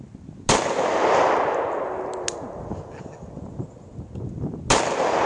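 Two shots from a Taurus Judge revolver, about four seconds apart, each followed by a long echo that dies away over a couple of seconds.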